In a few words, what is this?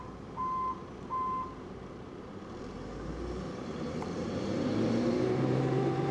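dump truck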